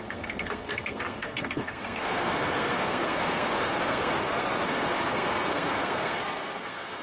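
A tin scoop clicking and scraping in a bin of flour. From about two and a half seconds in it gives way to the steady rush of fast-flowing river water, which fades near the end.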